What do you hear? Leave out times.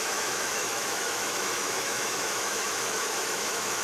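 Handheld hair dryer running steadily while drying long wet hair: a constant rush of air over a low hum.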